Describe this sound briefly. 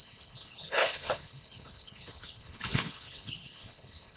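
Steady high-pitched drone of insects, with scattered sharp clicks and knocks.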